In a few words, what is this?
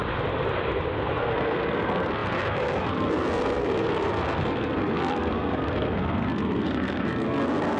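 jet engine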